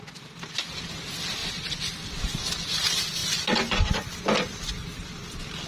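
Crackling, rustling handling noise as the angler moves with a fishing rod, with scattered small clicks and two sharp knocks a little over halfway, less than a second apart.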